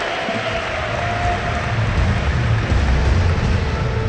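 Crowd applauding, a steady even wash of noise, with a low rumble underneath from about halfway through.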